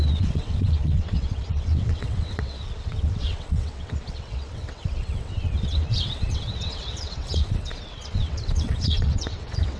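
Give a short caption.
Small birds chirping and calling.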